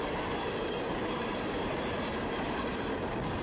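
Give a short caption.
Empty CSX coal hopper cars rolling past at close range: a steady loud clatter of steel wheels on the rails, with thin wheel-squeal tones running through it.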